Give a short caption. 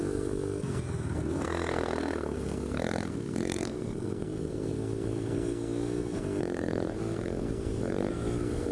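2001 Honda XR100R's single-cylinder four-stroke engine revving hard while ridden in a wheelie, its pitch rising and falling repeatedly with the throttle.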